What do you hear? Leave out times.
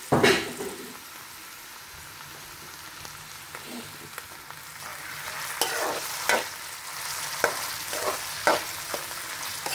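Sliced onions sizzling in hot oil in an aluminium karahi, a steady hiss.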